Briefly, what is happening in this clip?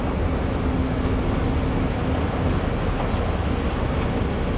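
Concrete mixer truck running steadily while its drum turns and discharges concrete down the chute, a continuous engine drone with the rush of the mix over it.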